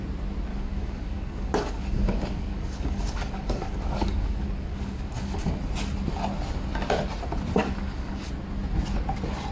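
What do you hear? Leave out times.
Paperboard box being handled and unfolded flat on a table by gloved hands.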